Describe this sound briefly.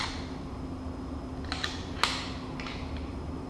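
Scattered sharp clicks and taps, about seven of them, from a plastic wall switch plate being handled and positioned over rocker switches.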